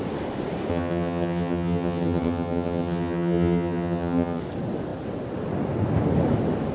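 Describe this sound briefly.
Ocean surf on the shore.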